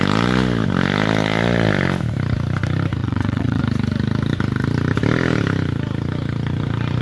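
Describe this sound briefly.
Trail motorcycle engine riding a rough dirt track, its pitch rising and falling again and again as the throttle is opened and closed.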